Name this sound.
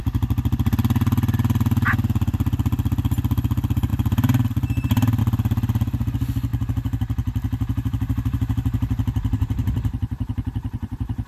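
ATV engine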